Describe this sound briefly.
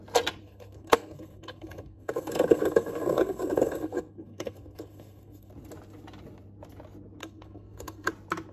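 Plastic toy washing machine being handled: irregular clicks and knocks of its plastic body and buttons.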